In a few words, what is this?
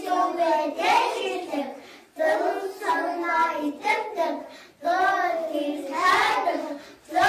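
children singing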